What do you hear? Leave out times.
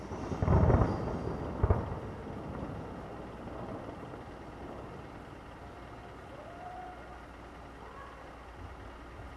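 Distant fireworks shells bursting.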